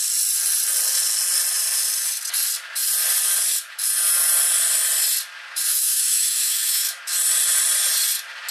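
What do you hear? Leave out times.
Wood lathe turning a wooden blank as a hand-held gouge cuts it, a steady rasping hiss of the cut.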